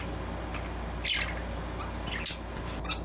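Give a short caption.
Pet budgerigars chirping and chattering in quick clusters of short calls.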